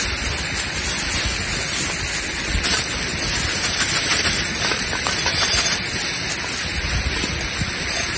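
A wood campfire burning with a steady hiss and scattered faint crackles, with low wind rumble on the microphone.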